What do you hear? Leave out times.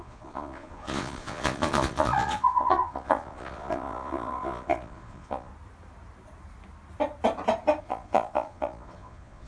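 Chicken clucking in short bursts.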